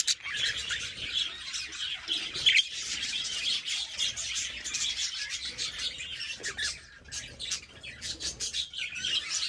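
A flock of budgerigars chattering and chirping nonstop, with many short calls overlapping.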